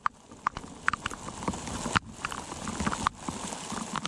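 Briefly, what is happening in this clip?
Rain falling on a lake, a steady hiss with many irregular sharp taps from drops striking close by.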